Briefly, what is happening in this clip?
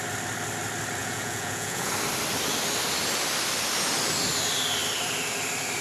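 2011 Cummins ISX12 inline-six diesel engine idling steadily.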